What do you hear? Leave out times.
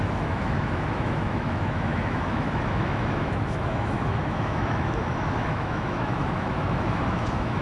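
Steady outdoor rumble of an Airbus A320neo's Pratt & Whitney geared turbofan engines on final approach, blended with a background hum like road traffic, with no distinct events.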